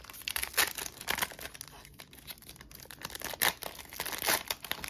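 Foil booster-pack wrappers and Pokémon trading cards being handled, crinkling and rustling in short irregular bursts with a few louder crinkles.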